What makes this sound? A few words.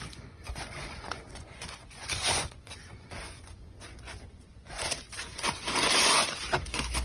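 paper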